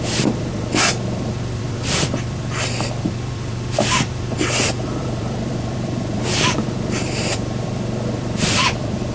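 Hand-squeezed rubber air-blower bulb puffing air at the microphone: five squeezes about two seconds apart, each a sharp puff followed about half a second later by a second, softer rush of air.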